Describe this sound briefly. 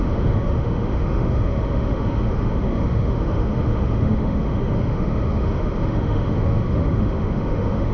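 Steady road noise of a car cruising at highway speed, heard from inside the cabin: a low tyre-and-engine rumble with an even hiss above it.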